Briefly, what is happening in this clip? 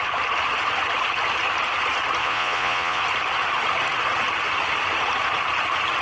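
Heavy rain falling steadily on a creek and the surrounding foliage, an even hiss with no thunder.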